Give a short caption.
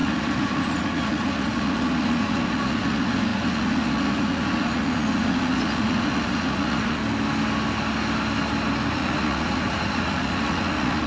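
Self-propelled forage harvester chopping maize, with a Fendt tractor pulling its trailer alongside: a steady, loud heavy-machinery drone with a strong low hum.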